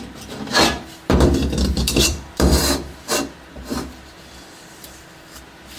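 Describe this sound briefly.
Plastic spreader scraping body filler over the pitted steel shell of a German M16 Stahlhelm in irregular strokes.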